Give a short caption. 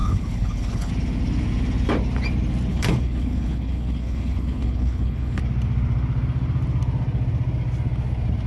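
Semi truck diesel engine idling steadily.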